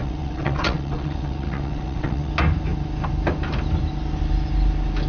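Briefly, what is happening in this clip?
A steady machine hum with several pitches, unchanging in tone, under scattered sharp clicks and taps.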